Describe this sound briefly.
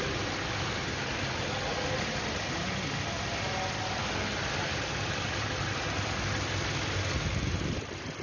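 Toyota Innova engine idling steadily, a smooth even hum with no misfire, just after a cylinder head overhaul.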